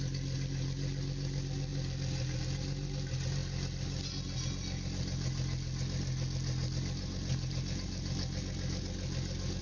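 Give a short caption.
2004 Mercury 225 EFI four-stroke outboard idling steadily at an even pitch.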